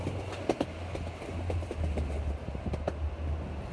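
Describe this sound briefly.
Skateboard wheels rolling over asphalt and concrete sidewalk: a steady rumble broken by scattered clicks and knocks.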